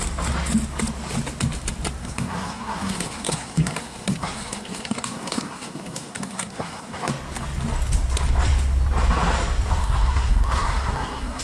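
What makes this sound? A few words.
handling noise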